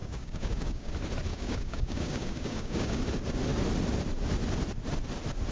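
Wind buffeting the microphone: a loud, steady low rumble.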